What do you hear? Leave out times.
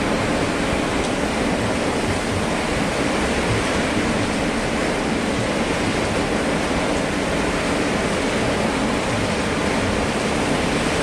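Steady rain with wind, heard as a constant rushing hiss.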